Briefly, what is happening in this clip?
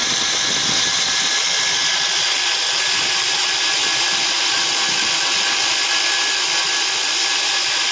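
Fibre-optic cable blowing machine running as it blows cable into a duct: a steady loud hiss of compressed air with a constant high whine from its drive.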